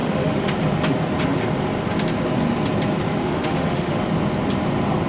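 Steady mechanical hum of cinema projection-booth equipment, with scattered light clicks and snaps as 70mm film is threaded by hand through the projector's sprockets and rollers.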